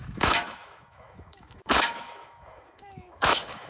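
Three gunshots, evenly spaced about a second and a half apart, each with a short echo.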